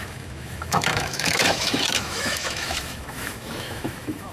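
A few short, sharp knocks and clatters, bunched in the first two seconds, over a low steady rumble.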